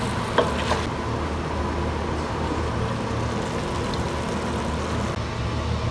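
Wooden spatula stirring a broccoli and chicken stir-fry in a stainless steel pot, with two sharp knocks against the pot about half a second in and a faint sizzle, over a steady low hum.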